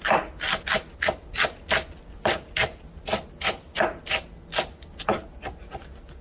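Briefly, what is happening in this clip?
Chef's knife slicing a green onion into thin rings on a bamboo cutting board.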